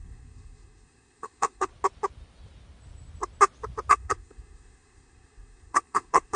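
Duck call blown in three short series of about six quick, clipped notes each, a pause between the series. These are soft feeding sounds, given sparingly to show a circling duck that the decoy spread is a live, content flock.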